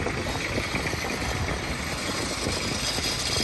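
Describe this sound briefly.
Compact utility tractor's engine running at low speed while towing a light aircraft.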